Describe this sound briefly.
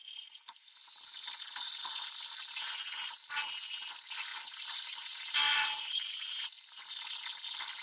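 Metal lathe turning a steel-45 shaft, its cutting and motor sound sped up several times so it comes out shrill and whining.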